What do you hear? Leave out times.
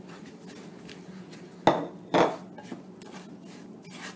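Wooden spoon stirring thick yogurt into roasted semolina in a baking dish, with soft scrapes and irregular knocks of the spoon against the dish.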